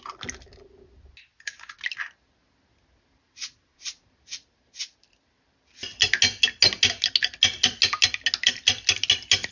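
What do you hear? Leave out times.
A wire whisk beating eggs in a glass bowl.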